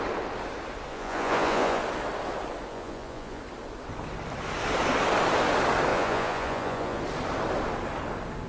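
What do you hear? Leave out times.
Small waves breaking on a sandy beach.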